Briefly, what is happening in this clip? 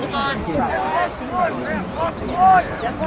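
Distant, indistinct shouting from lacrosse players and spectators across the field.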